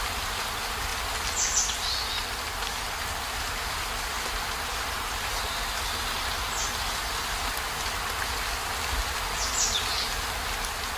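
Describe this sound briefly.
Steady heavy rain, an even hiss of falling water with a low rumble underneath.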